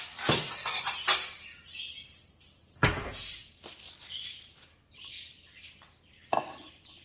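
Ceramic plates being handled and set down on a kitchen counter: a few sudden knocks and clatters, the loudest about three seconds in, with faint high squeaks between them.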